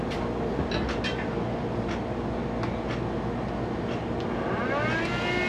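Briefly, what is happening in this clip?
Small electric fan inside a homemade foam-cooler incubator spinning up at power-on.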